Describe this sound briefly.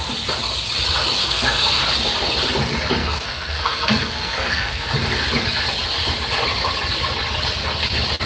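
Linguiça sausages frying in a pot on a gas stove, a steady sizzling hiss as they are stirred with a utensil.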